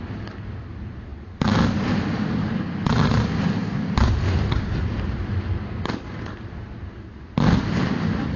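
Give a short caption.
Daytime fireworks display: a dense, continuous barrage of aerial shell bangs and cracks over a low rumble.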